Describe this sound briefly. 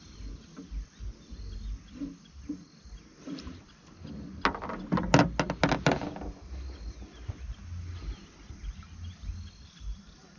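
Scattered knocks and rustles of handling on a small plastic float, over a low rumble of wind on the microphone.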